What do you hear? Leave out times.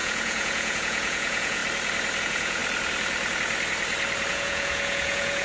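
Band sawmill running and sawing a large mahogany log into boards: a steady, loud mechanical noise of the drive and blade with a high whine.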